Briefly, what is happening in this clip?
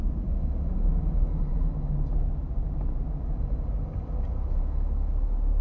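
Car driving in town heard from inside the cabin through a dashcam: a steady low engine and road rumble.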